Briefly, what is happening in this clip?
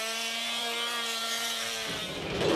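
Corded oscillating multi-tool buzzing steadily against a concrete floor, its pitch wavering slightly as it scrapes off tile adhesive.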